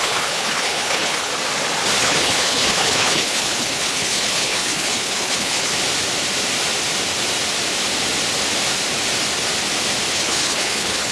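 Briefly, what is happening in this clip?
Small waterfall cascading over rock ledges into a rocky brook: a steady rushing of falling water.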